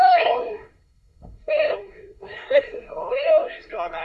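High-pitched young voices vocalising without clear words: a short falling cry at the start, then, after a brief pause, a run of short high-pitched cries and vocal sounds.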